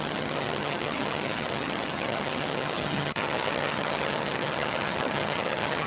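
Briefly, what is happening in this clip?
Steady rush of a rocky jungle river, water running over and between boulders in small rapids.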